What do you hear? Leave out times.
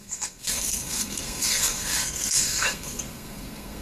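A rusty brass blow torch being handled.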